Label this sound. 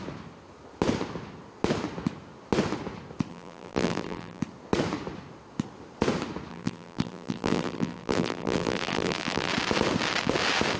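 fireworks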